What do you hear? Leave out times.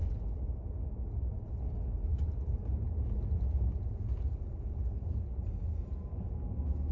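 Steady low rumble of an intercity coach driving on a wet highway, engine and tyre noise heard from inside the front of the bus, with scattered faint clicks.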